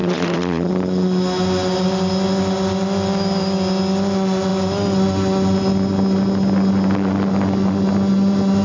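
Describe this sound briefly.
DJI Phantom quadcopter's motors and propellers humming steadily at one pitch, heard from on board the drone.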